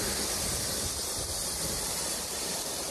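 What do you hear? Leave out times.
Road traffic passing, tyre and engine noise swelling and fading, over a steady high hiss.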